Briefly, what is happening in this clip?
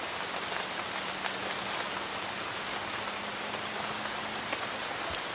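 Light rain falling steadily in a garden: an even patter of drops, with single drops ticking out sharply now and then.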